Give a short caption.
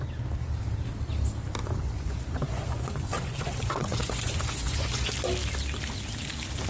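Water pouring and splashing into a 15-gallon food-grade plastic jug, running steadily.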